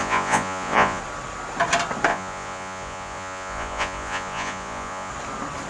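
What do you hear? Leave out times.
Scattered light clicks and taps of a ground wire and hand tools being worked into a terminal lug on a metal panel box.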